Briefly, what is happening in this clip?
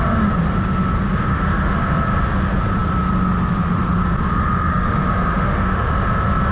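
Motorcycle engine running at road speed under a constant rush of wind and road noise.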